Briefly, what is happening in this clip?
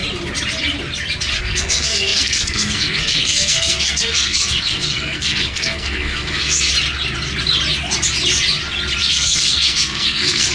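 A flock of budgerigars chattering and chirping together in a continuous busy warble.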